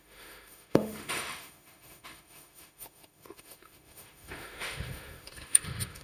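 Hand work on a wheel and its metal mount. About half a second in there is a sharp metal clank with a brief ring, followed by scraping. Later comes more scraping and handling noise with a sharp click near the end.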